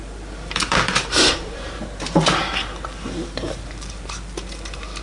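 Kitchen handling noises as a metal hand grater is set down and a plastic blender cup is picked up. There is a sharp clack about a second in, another knock about a second and a half later, and light rustling and scraping between and after them.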